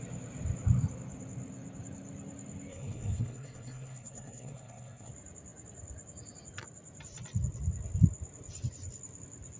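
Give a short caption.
Steady high-pitched chirring of crickets, with a few light clicks from rocker arms being set into a Toyota 2TR-FE cylinder head.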